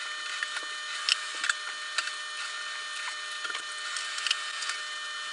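Thin carbon-fibre frame plates and camera-mount pieces clicking and scraping against each other as they are handled and forced into tight slots: about a dozen sharp, irregular clicks over a thin hiss with faint steady high tones and no low end.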